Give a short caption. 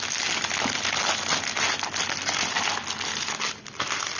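Clear plastic packaging crinkling as hands handle and fold a cross-stitch canvas inside it. The rustling goes on almost without a break.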